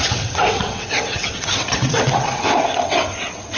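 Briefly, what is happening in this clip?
A dog panting in short irregular breaths, with light scuffs and taps as it moves about with its toy ball on concrete.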